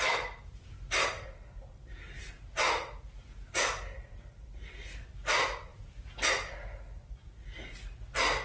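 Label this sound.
breathing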